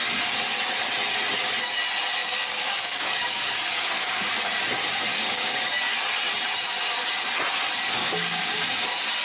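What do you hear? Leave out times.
Sawmill band saw ripping a sengon log lengthwise into a beam: a steady hiss of the blade cutting through the wood.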